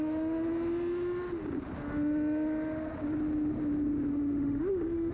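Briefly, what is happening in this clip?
Suzuki Bandit 650N's inline-four engine at full throttle from the rider's seat.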